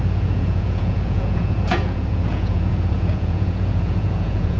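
An engine running steadily with a low hum, and one sharp knock about two seconds in.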